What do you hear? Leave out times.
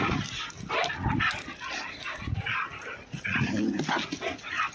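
Several huskies play-fighting, giving short, irregular barks and yips as they wrestle.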